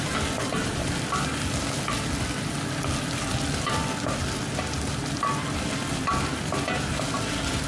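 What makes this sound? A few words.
frying onions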